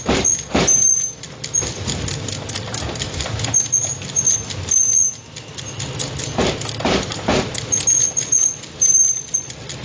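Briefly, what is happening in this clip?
A meat cleaver chopping through a roast chicken into a wooden chopping block.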